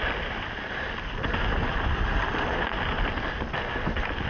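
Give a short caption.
Mountain bike riding fast down rocky dirt singletrack: wind buffeting a helmet-mounted camera's microphone over tyre noise and bike rattle, with scattered sharp knocks as the wheels hit rocks.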